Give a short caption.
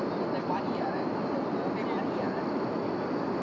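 Airliner cabin noise in flight: a loud, steady, even rush of engine and airflow noise that does not change, with occasional faint clicks over it.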